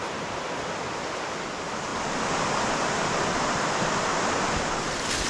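Steady rushing of river water, growing louder about two seconds in and louder again near the end.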